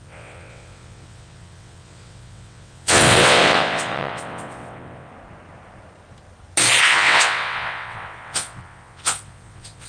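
Two rifle shots from a DPMS Oracle AR-15 firing Federal XM193F 55-grain 5.56×45 mm ball, about four seconds apart, each with a long echo dying away over a couple of seconds. Several fainter sharp cracks follow in quick succession near the end.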